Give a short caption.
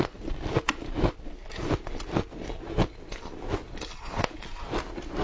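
Shaved ice being crunched and chewed up close, with a metal spoon scooping and scraping the ice in a plastic tub: many sharp crunches at an uneven pace.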